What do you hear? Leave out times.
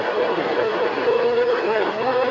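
Virgin Trains Class 390 Pendolino electric train standing at a platform and pulling out, with a steady electrical hum throughout.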